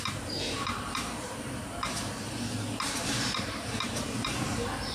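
Cherry Mobile Flare J3's on-screen keyboard clicking as keys are tapped: about ten short, sharp ticks at an uneven typing pace.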